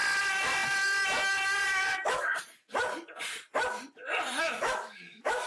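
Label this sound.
dog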